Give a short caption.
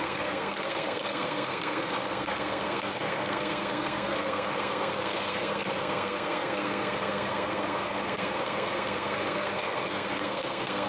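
Motor-driven aluminium meat grinder running with a steady hum as it grinds bread into crumbs, with scattered sharp clicks throughout.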